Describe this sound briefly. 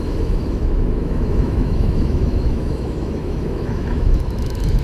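Steady low rumble of road traffic crossing a nearby bridge.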